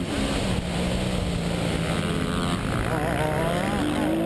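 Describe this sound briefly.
A 250 cc Honda motocross bike's engine heard close up from on board, revving hard as the rider accelerates and shifts through the gears, its pitch climbing and dropping several times.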